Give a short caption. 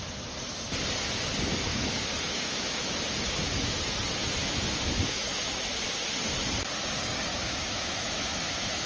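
Waterfalls on a rocky mountain stream: a steady rush of falling and splashing water. Its loudness jumps up or down abruptly several times.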